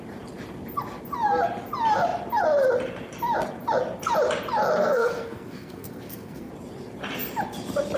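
One-month-old fox red Labrador puppy whimpering: a string of short high cries, each falling in pitch, for about four seconds from half a second in, then a few fainter ones near the end.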